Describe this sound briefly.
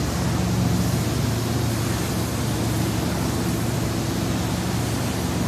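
Carpet-cleaning extraction wands working the carpet: a steady rushing hiss of suction and spray through the wands and hoses over a steady low hum.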